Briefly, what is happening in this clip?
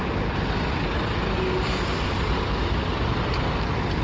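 Steady road traffic noise with heavy trucks: a continuous, even rumble with no distinct events.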